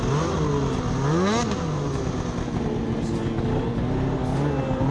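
Snowmobile engine running at a steady cruising speed, with a brief rise and fall in revs about one and a half seconds in.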